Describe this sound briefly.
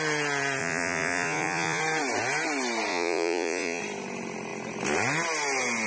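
Petrol chainsaw cutting through a thick tree trunk, its engine running under load. The revs sag and pick up again several times.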